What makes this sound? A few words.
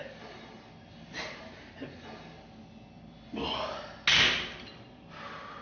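breathing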